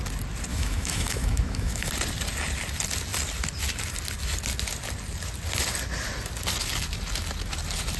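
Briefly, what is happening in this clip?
Irregular rustling and crackling, with scattered sharp snaps, of fiddlehead fern stems and fronds being handled and broken.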